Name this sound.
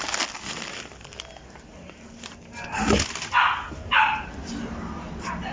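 dog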